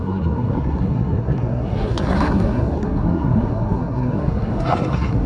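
Steady low rumble of wind on the microphone and water lapping against a small plastic fishing boat's hull. Two short, louder noises come about two and four and a half seconds in.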